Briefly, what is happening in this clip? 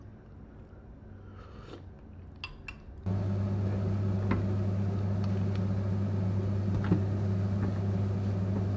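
Shredded vegetables stir-fried in a nonstick frying pan on a gas stove.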